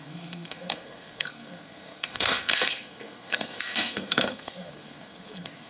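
Thin aluminium drink cans and a hand tool being handled and knocked together: a few light clicks, then two quick clusters of sharp metallic clinks and knocks about two and three and a half seconds in.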